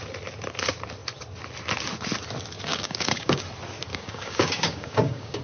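Paper documents rustling and crinkling as they are handled and sorted, with irregular crackles and a few sharper ticks.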